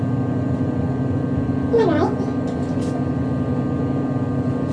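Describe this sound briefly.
A steady electrical hum.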